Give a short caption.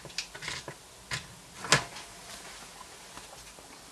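Light clicks and taps of a small model truck chassis and a tiny screw being handled in the fingers, with a few sharper knocks.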